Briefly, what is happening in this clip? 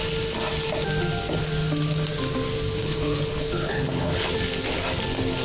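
Chopped garlic and green chillies sizzling in hot oil in a non-stick frying pan, with a steady crackle, while a wooden spatula stirs and scrapes them around the pan.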